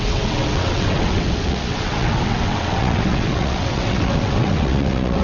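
Steady rush of a waterfall heard up close, with a heavy low rumble where spray and wind hit the camera microphone.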